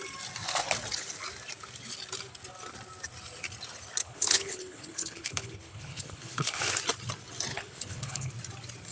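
Irregular rustling and crackling with scattered light snaps, like leaves and stems being handled while picking produce, with one sharper snap about halfway through.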